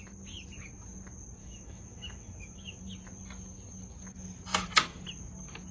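Young chickens giving soft, short peeps while pecking at greens scattered on sand, with two sharp clicks about four and a half seconds in.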